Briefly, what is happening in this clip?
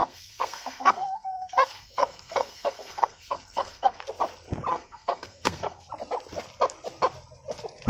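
Flock of chickens clucking continuously, many short clucks overlapping from several birds.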